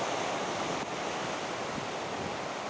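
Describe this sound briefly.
Rough sea surf churning and washing over itself in a steady rush of noise, with wind buffeting the microphone.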